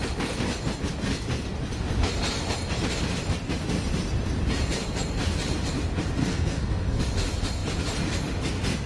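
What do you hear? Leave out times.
A Union Pacific manifest freight train's covered hoppers and tank cars rolling past close by: a steady loud rumble with the wheels clattering over the track, and a faint high wheel squeal that comes and goes.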